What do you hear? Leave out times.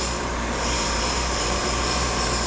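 Steady running noise of machine-shop machinery, with high steady whining tones over a continuous hiss.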